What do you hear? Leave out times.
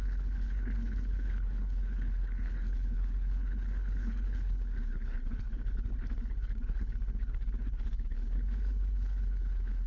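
Snowmobile engine running steadily while the machine travels along a snow trail, with a heavy low rumble, heard from a camera mounted on the snowmobile itself.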